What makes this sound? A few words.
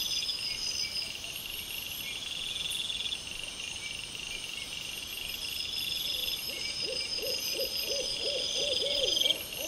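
insects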